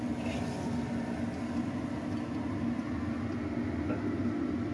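A steady low machine hum, with a few faint scrapes and taps of a spatula on a wok as stir-fried vegetables are tipped onto a plate.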